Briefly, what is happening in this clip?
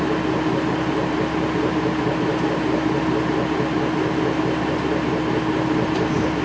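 Hojo Railway Flower 2000 series diesel railcar idling at a standstill, a steady engine hum with a constant tone.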